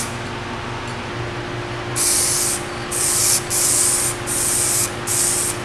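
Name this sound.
spray can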